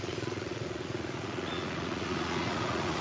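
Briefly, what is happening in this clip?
A motor vehicle's engine running with a steady low hum that slowly fades.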